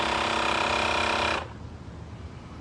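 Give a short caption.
Cordless handheld air compressor inflating a bicycle tire.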